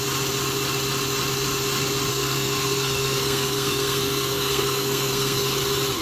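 Lego Power Functions XL motor whining steadily as it drives the gear train and chain that winds the clock's weight back up. About five and a half seconds in its pitch falls away and it stops.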